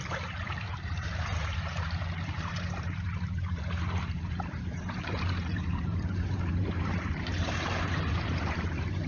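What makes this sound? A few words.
waves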